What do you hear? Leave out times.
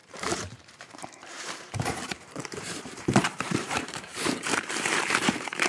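Crumpled paper packing crinkling and rustling as a cardboard shipping box is opened and unpacked by hand.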